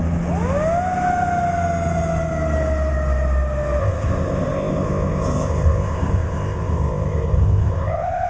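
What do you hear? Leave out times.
Fire apparatus responding to a call.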